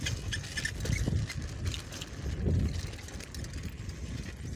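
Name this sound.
vehicle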